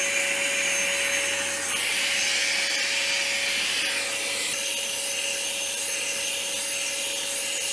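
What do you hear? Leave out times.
Grinding spindle and shop-vac dust extraction running steadily while a grinding wheel grinds the neck relief on a carbide end mill, with a steady hum under a hiss.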